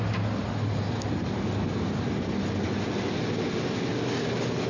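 Pickup truck on a chassis dynamometer just after a pull: a steady low hum and rumble from the 2011 Chevrolet Silverado's 4.8-litre V8 and the dyno rollers, with a few faint clicks.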